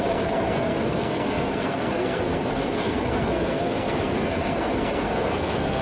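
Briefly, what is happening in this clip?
A TLK passenger train running along the line, heard from an open carriage window: the steady rumble of wheels on the rails with some clickety-clack.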